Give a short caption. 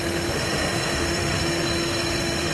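Jet aircraft engine noise running steadily: a constant rushing sound carrying a low hum and a high, thin whistle.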